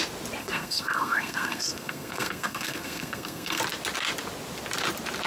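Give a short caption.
Plastic snack packaging crinkling and clicking in short, scattered crackles as the packet and its inner tray are handled and opened.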